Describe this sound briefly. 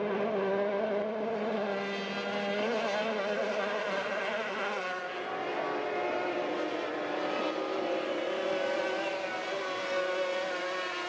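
Racing outboard engines of circuit powerboats running flat out as the boats speed past: a loud, high engine whine whose pitch wavers up and down. The sound changes abruptly a few times as one boat gives way to another.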